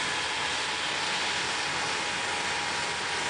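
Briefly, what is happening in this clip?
A Handley Page Victor K.2's four Rolls-Royce Conway turbofan engines running on the ground: a loud, steady jet roar with a high whine.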